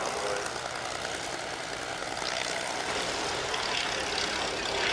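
Fairey Swordfish biplane in flight, its Bristol Pegasus nine-cylinder radial engine and propeller running steadily and growing a little louder toward the end as it flies past.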